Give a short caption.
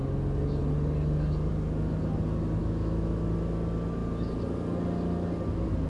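Nissan Skyline R34's engine running at a steady note while the car stands still, heard from inside the cabin.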